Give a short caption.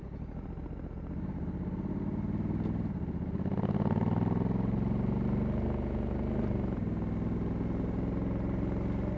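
Stock 2021 Honda Africa Twin 1100 DCT's parallel-twin engine on the move.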